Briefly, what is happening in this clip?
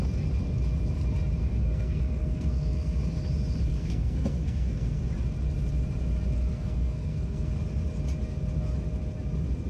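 Cabin noise inside an Embraer 190 rolling on the ground after landing: a steady low rumble from the wheels and idling engines, with a faint steady whine and a few brief knocks.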